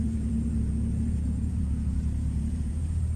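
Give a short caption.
A low, steady engine-like rumble.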